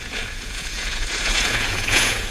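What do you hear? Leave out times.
Snowboard sliding over packed snow, a steady hiss with a low rumble underneath.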